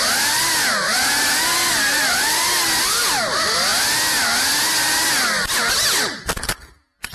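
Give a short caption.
Whine of a GEPRC CineLog 35 cinewhoop drone's four brushless motors and propellers, its pitch rising and falling constantly with the throttle.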